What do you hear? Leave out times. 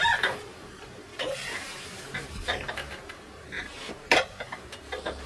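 Movement noises from a person shifting on a swivel office chair and crossing their legs: irregular rustles, light clicks and knocks.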